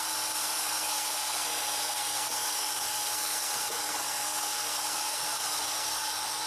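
Cordless drill spinning a 120-grit sanding disc against a turned wooden vessel, sanding back black aniline dye: a steady whine with the hiss of the abrasive on the wood.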